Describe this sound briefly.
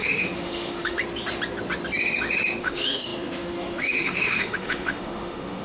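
Nestling goldfinch hybrids begging while being fed.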